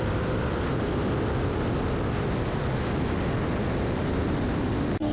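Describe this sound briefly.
Two modified Ford Mustangs, one fitted with a ProCharger F-1A supercharger and one with a single turbo, at full throttle in a 60-to-160 mph highway roll race. The engine pitch climbs steadily under hard acceleration, with heavy wind rush on the outside-mounted microphone.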